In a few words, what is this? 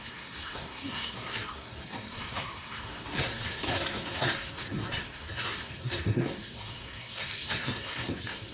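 shower spray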